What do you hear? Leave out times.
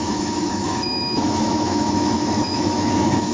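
Wisely Laser leather laser cutting machine running while its head moves cutting letters into leather: a steady machine hum and hiss with two constant tones.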